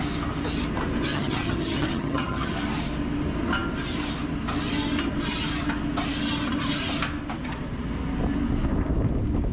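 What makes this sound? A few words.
scraping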